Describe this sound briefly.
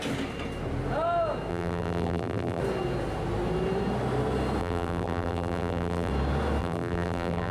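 Forklift engine running steadily as it creeps forward with a load, while its warning alarm beeps over and over at a high pitch. Men's voices call out now and then.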